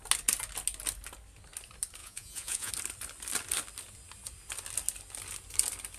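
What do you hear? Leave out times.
Clear plastic zip-lock bag crinkling and crackling irregularly as it is handled, opened and a camera mount is drawn out of it.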